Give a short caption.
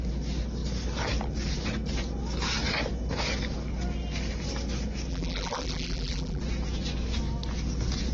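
Gloved hands crumbling, scooping and pressing dry, crumbly paste made from Ajax powder, Pine-Sol and Palmolive: gritty crunching and rustling.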